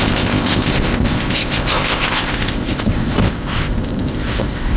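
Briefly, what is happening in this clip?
Bamboo gimbap rolling mat rustling and clicking as gloved hands roll and press a seaweed-wrapped rice roll, with several sharper clicks of the slats along the way.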